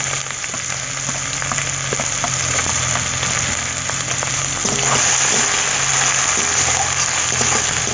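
Sliced onions and green chillies sizzling as they fry in hot oil in a wok, with a metal spatula clicking and scraping as they are stirred. The sizzle swells louder about five seconds in.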